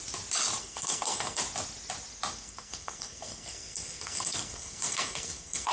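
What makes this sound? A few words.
plastic cup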